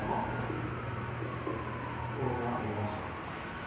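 Indistinct background voices murmuring over a steady low hum.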